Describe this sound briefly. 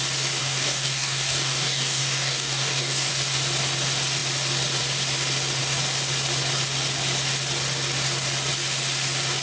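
Chicken pieces sizzling in hot oil in a cast iron skillet.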